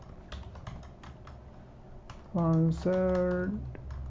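Computer keyboard typing: a run of quick key clicks as a short line of text is typed. A man's voice, held on one steady pitch, sounds for about a second past the halfway mark.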